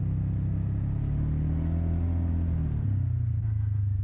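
Side-by-side UTV engine running as the vehicle drives, heard from inside the open cab. Its pitch climbs over the first two seconds or so, drops back about three seconds in, then holds steady.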